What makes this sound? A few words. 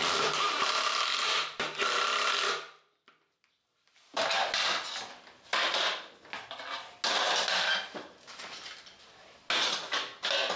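handsaw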